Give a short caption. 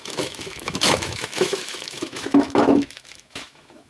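Plastic shrink-wrap on a metal card tin being slit with a pocket knife and peeled off, crinkling and tearing.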